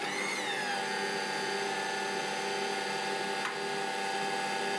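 An electric kitchen machine's motor, switched on at its first speed setting, starts with a click and runs with a loud, steady whir. Its pitch drops during the first second and then holds steady. There is a single click about three and a half seconds in.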